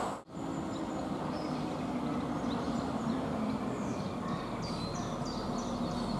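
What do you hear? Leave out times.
Class 195 diesel multiple unit approaching, its engines running with a steady low drone.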